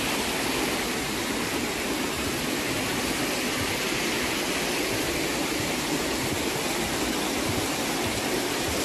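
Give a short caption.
Rushing water, a steady, even rush of flowing stream water.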